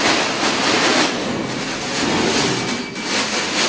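Plastic carrier bag rustling and crinkling in irregular spells as clothes are handled in and out of it.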